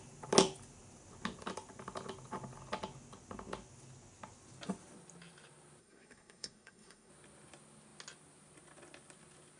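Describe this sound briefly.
Small irregular clicks and taps of plastic and metal parts as a cordless drill's plastic gearbox housing is handled and worked on by hand.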